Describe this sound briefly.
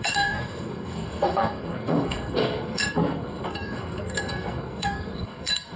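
Utensils clinking against a dish: about twenty sharp, ringing clinks at irregular intervals.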